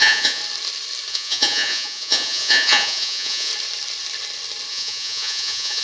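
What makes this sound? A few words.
frying pan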